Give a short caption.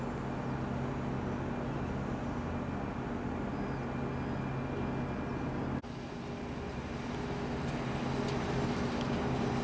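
McDonnell Douglas MD-82 jetliner on final approach, its two rear-mounted Pratt & Whitney JT8D turbofans running steadily and growing louder as it nears.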